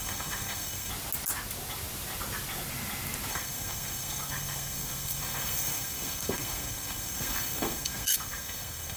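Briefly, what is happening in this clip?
Sharp, isolated clicks of a flat hobby blade being pressed through the attachment points of a photo-etched metal fret to free a small part.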